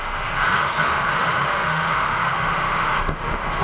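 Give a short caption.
Demolition derby car's engine running and revving, heard from inside the stripped-out cabin, with a few sudden knocks of metal-on-metal hits.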